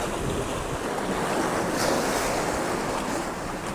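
Surf washing and breaking against jetty boulders, a steady rushing noise, with wind rumbling on the microphone.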